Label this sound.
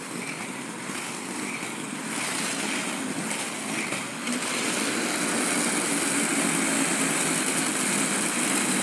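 inline skates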